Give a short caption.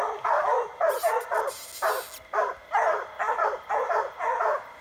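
Hounds barking treed.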